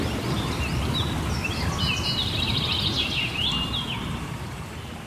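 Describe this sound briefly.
Birds chirping and trilling over rain, with a low rumble of thunder dying away.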